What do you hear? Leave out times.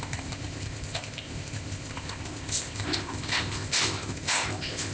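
Aquarium filter running: water trickling and dripping into the tank over a steady low hum.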